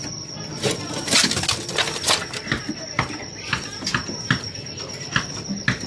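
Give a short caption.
Caged long-tailed shrikes moving about in wire cages.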